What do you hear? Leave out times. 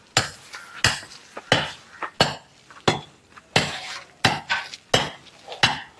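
Laterite block being trimmed with a double-bladed laterite-cutting axe.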